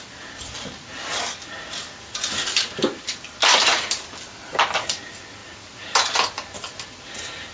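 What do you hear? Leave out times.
Irregular clinks, scrapes and rattles of hand work at a metal workbench: copper windings from electric-motor stators being handled and dropped into a plastic bucket, among tools on the metal top.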